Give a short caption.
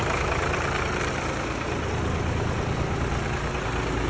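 1995 Cummins B5.9 210 hp inline-six diesel engine running at idle.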